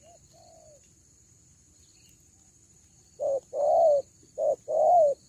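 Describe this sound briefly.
Spotted doves cooing.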